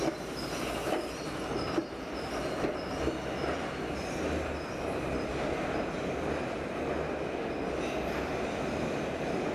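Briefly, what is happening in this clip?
New York City subway train running, a steady loud rumble of steel wheels on rail.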